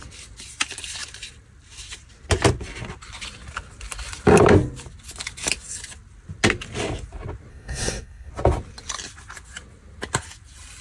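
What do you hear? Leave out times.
Rustling and light tapping of cardboard and paper packaging as a new iPhone's box insert, paper-wrapped USB-C cable and paper screen cover are handled.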